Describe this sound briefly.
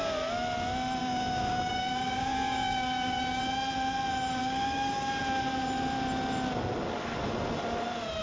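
Eachine X220 FPV racing quadcopter's brushless motors and propellers whining under flight, heard from its onboard camera.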